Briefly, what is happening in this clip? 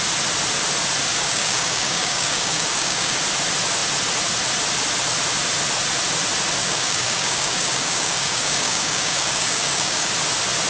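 Steady static hiss from the eagle cam's livestream audio, even and unchanging, strongest in the high treble.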